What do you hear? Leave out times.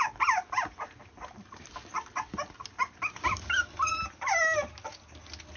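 Young puppies whimpering and squealing.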